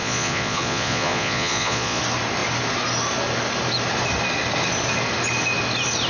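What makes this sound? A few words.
bird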